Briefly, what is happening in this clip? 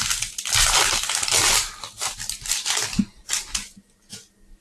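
Plastic crinkling and rustling as trading cards and their packaging or sleeves are handled.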